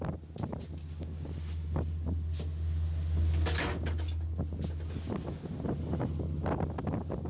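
Steady low drone of the ship's engines, with wind buffeting the microphone and scattered knocks and clunks; a brief louder rush of noise about three and a half seconds in.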